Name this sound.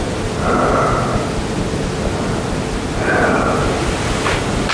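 breathing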